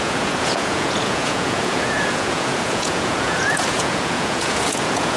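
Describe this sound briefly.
Outdoor ambience: a steady hiss.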